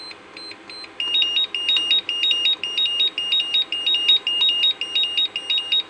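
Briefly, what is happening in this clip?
HobbyKing ECO 6-10 balance charger's beeper: a few separate short beeps.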